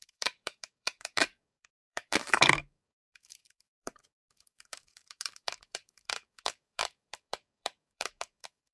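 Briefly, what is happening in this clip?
Velcro hook-and-loop ripping as velcro-backed toy food pieces are pried off a fabric disc with a toy knife and fork: about five louder short tearing rips, spread out, among many light clicks and taps.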